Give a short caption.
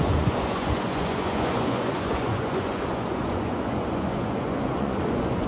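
Sea surf washing steadily over the shore rocks.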